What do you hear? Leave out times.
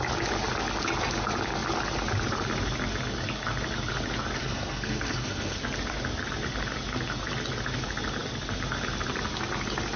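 Vadai fritters frying in a pan of hot oil, with steady sizzling and bubbling.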